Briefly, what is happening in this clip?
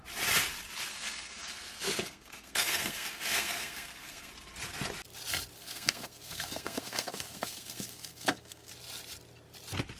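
Thin plastic bags and disposable plastic gloves crinkling and rustling in irregular bursts as frozen thin-sliced pork is packed into the bags by hand, with a few light knocks.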